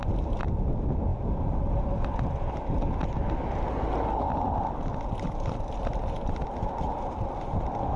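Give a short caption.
Bicycle ride: a steady rumble of wind and road noise, with frequent sharp clicks and rattles from the bike as it runs over bumps.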